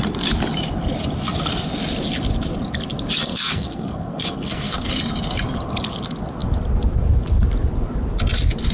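Rubber boots stepping and scuffing on bare lake ice with a crust of snow: scattered crunches and scrapes. Low rumbling on the microphone joins in for the last couple of seconds.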